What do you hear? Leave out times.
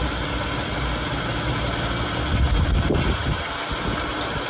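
Printhead washer's pump running steadily with a low hum and a thin whine, pushing cleaning liquid through the printhead nozzles.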